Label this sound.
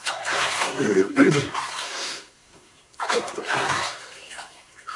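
bathtub water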